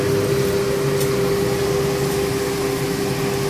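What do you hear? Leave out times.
Steady electric motor hum with one strong unchanging tone, and a few faint clicks.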